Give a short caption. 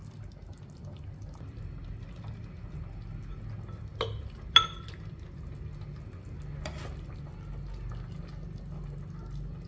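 Chicken soup being ladled with a metal ladle: broth slopping and dripping, with a handful of sharp clinks of the ladle against the pot.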